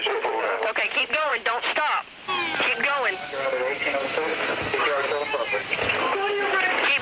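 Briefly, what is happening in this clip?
Radio voice chatter.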